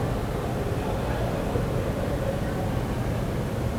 "Evening with voices and radio in background in the time of COVID19" Soundscape
Chapter LXXVI of Ascolto il tuo cuore, città. I listen to your heart, city
Thursday May 14th 2020. Fixed position on an internal terrace at San Salvario district Turin, sixty five days after (but day eleven of Phase II) emergency disposition due to the epidemic of COVID19.
Start at 10:50 p.m. end at 11:40 p.m. duration of recording 50’00”